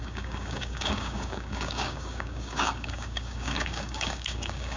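Puppies suckling at a standing mother dog: irregular small smacks and clicks, with one sharper click about four and a half seconds in.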